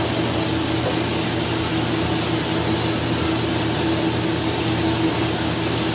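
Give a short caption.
Steady hiss with a constant low hum from the running Walter Helitronic Vision CNC tool grinder.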